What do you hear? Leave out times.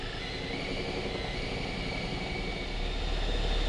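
Cordless drill driving a self-tapping screw into the trailer's metal subframe to mount a helmet holder.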